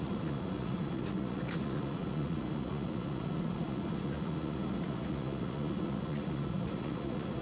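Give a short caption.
Hand-stitching leather: thread pulled through the punched holes of a leather knife sheath, with a few faint light ticks from the needles and leather. A steady low hum runs underneath.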